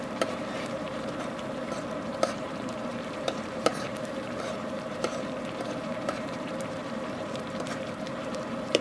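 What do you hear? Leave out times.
Chili simmering and bubbling in a steel frying pan over hot forge coals while it reduces, stirred with a spoon that scrapes and clicks against the pan now and then, over a steady hum.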